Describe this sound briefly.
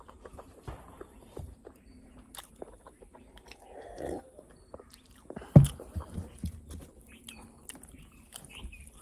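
Close-up mouth sounds of a person eating mutton curry and rice by hand: chewing and wet clicks.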